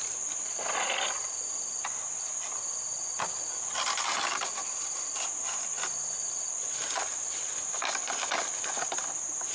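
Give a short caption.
Steady high-pitched drone of an insect chorus.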